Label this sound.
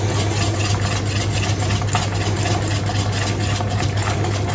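whisk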